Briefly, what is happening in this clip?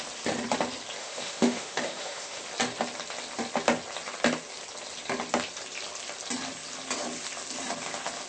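Crushed shallots and garlic sizzling in hot sesame oil in a pan, stirred, with frequent short scrapes and knocks against the pan.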